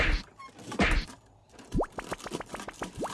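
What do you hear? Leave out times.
A few hollow thunks with clattery clicks between them.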